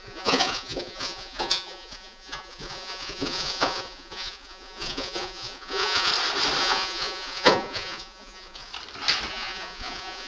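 Cardboard laptop box and packaging being handled: rustling and scraping, with scattered light knocks and a denser stretch of rustling past the middle.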